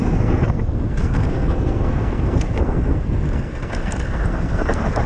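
Wind buffeting the microphone of a camera moving along on an enduro ride: a loud, dense low rumble, with scattered rattling clicks from the bike over rough ground.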